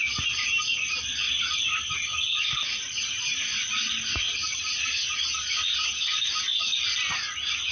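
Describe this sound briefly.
Night chorus of insects: a steady high-pitched trill with a fast, even chirping pulse beneath it, and short chirps scattered through.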